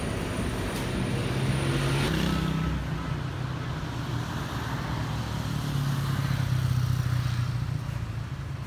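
Street traffic: a motor vehicle's engine running, swelling as it passes about six to eight seconds in, over general city noise.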